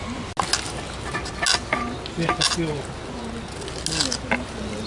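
Large kitchen knife cutting the green husk off a fresh walnut over a wooden board: a string of short, sharp knife clicks and scrapes.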